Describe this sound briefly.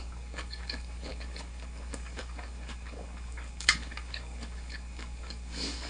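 A person chewing and eating a crunchy kakiage tempura fritter with udon.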